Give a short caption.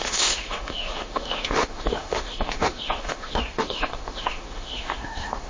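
Eating sounds: many short, sharp mouth clicks and smacks as rice and pork are chewed, eaten by hand. Chickens cluck in the background with repeated short chirps.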